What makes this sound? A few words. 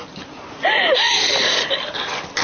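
dog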